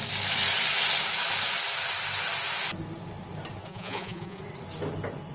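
Chopped garlic sizzling in hot oil in a wok, a loud steady hiss that cuts off abruptly about three seconds in, leaving only faint sounds.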